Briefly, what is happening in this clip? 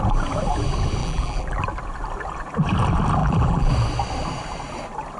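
Scuba regulator breathing heard underwater through the camera housing.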